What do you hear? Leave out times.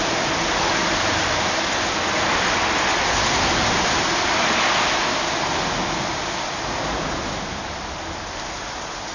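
Steady loud roar of road traffic on the bridge roadway beside the walkway, swelling several times as vehicles pass close by.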